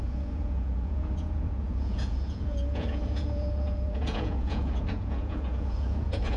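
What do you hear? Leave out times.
Skid steer working, its engine running steadily, with frequent clanks and knocks.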